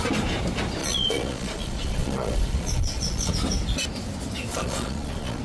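Scattered knocks and clicks of a knife cutting up beef shank and ribs, with the loudest knocks about half a second and about four seconds in. Short bird chirps come through: one near one and a half seconds in and a quick run of four high ones a little past the middle.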